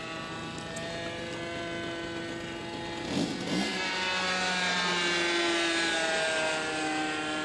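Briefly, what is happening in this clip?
Supertigre G90 two-stroke glow engine of a radio-controlled F-14 model plane running in flight after lift-off, its note wavering up and down.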